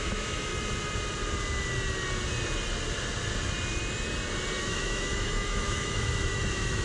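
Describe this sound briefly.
Steady rush of airflow in the cockpit of an ultralight sailplane in gliding flight, with faint thin tones slowly drifting up and down in pitch.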